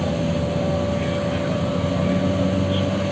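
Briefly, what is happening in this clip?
Canadair water-bombing aircraft's engines running steadily.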